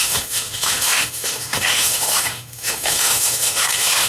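Ribbons rustling and crinkling in irregular scratchy strokes as hands gather a stack of them and loop it over the pegs of a bow-making board, with a brief lull about two and a half seconds in.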